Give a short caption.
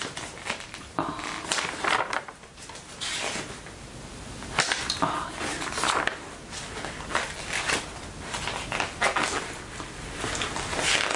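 Glossy magazine pages being turned and handled: repeated irregular paper swishes and crinkles, mixed with the creak of leather clothing as the arms move.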